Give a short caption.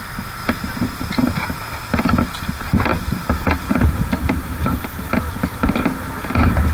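Mountain bike rattling faintly over rough ground.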